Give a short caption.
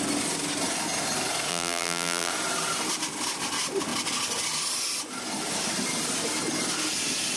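Grizzly G0513X2 bandsaw resawing a wet black walnut log.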